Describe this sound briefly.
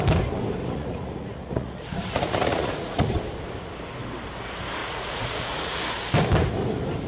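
Aerial firework shells bursting with deep booms.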